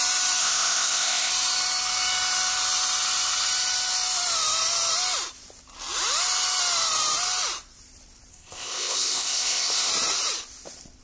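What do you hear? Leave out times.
INGCO CGSLI20682 20V cordless mini chainsaw running with a steady high whine, its pitch sagging each time the chain bites into a branch. The motor stops and restarts several times between cuts.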